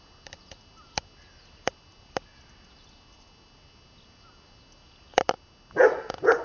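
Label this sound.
dog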